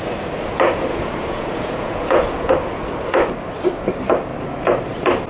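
About ten sharp, irregular knocks on a hard surface, some single and some in quick pairs, over a steady low background.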